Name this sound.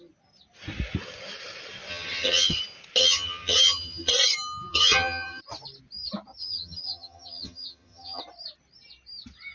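rooster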